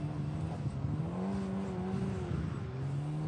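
Turbocharged 1.8-litre Mazda BP four-cylinder engine of an Exocet track car running under way, heard from the open cockpit. Its revs climb near the start, hold, drop about two and a half seconds in, then climb again.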